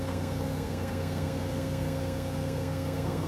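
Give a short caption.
Hwacheon CNC lathe running under power.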